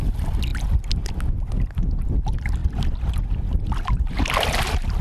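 Wind buffeting the microphone on a boat, with two splashes from a smallmouth bass: one at the start as it is lipped at the waterline, one about four seconds in as it is released back into the water.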